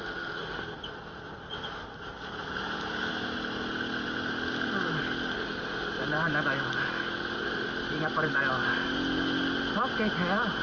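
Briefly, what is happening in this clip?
Euro Rapido 110's small single-cylinder engine running at a steady cruise on a wet road, under wind and spray noise on a helmet-mounted microphone.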